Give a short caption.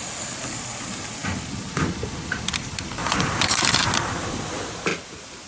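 HO-scale model train rolling on Kato Unitrack, heard close up from an on-board camera car.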